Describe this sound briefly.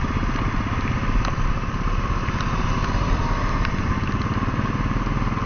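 Motorcycle engine running steadily under way on an uphill road.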